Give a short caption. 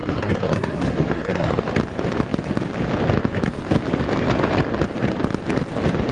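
Fireworks display.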